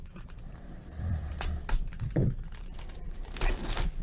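Plastic wrapper of a Panini Select baseball card pack being torn open and crinkled by hand: a few sharp crackles in the middle, then a louder rustle near the end.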